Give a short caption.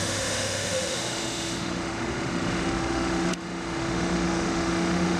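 Hyundai-Kia SKT21LMS CNC lathe running.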